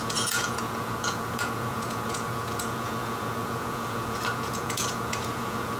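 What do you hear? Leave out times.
Scattered light clicks and metallic taps from steel calipers being slid and fitted against a camera adapter.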